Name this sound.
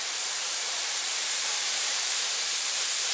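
steam locomotive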